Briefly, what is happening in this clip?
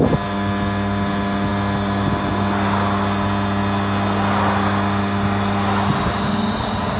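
Hydraulic oil filter crusher running, a steady hum, as its ram presses a spin-on oil filter flat.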